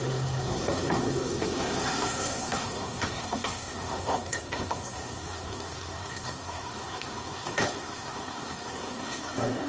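Duck meat sizzling in a large aluminium pot while it is stirred with a wooden spatula that knocks against the pot's side a few times. Near the end the metal lid clanks down onto the pot.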